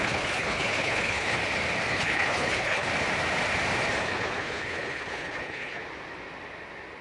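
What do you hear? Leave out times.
Tokaido Shinkansen high-speed train passing at speed on a viaduct.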